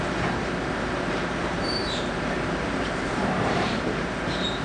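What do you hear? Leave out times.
Passenger railcar rolling along the track, heard from inside the dome car: a steady rumble of wheels and car body.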